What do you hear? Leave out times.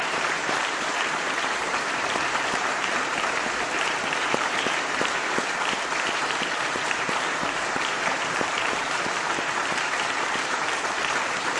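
A chamber of parliamentarians applauding steadily after a speech.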